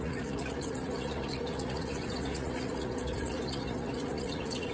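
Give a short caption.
Microwave oven running: a steady hum, heard as playback through computer speakers.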